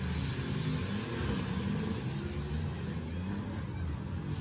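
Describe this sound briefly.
Several demolition derby cars' engines revving up and down at once as the cars back up and ram each other. Now and then a short crash of metal on metal cuts in.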